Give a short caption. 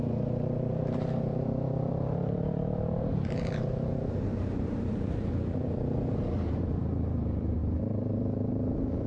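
Motorcycle engine running on the road, its pitch rising several times as it accelerates through the gears, over a steady low rumble and road noise.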